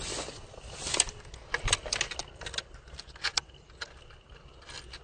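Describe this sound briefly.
Irregular rustling and light clicks of someone moving through tall grass and handling a fishing rod and lure.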